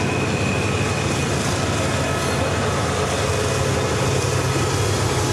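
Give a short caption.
HO-scale model freight train running past on the layout.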